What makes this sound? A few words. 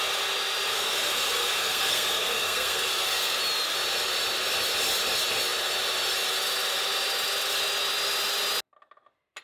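chop saw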